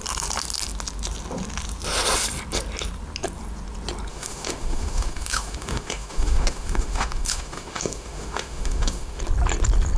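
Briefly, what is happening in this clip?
Close-miked mouth sounds of a person biting into and chewing a shawarma wrap: many short, irregular clicks and smacks as she chews.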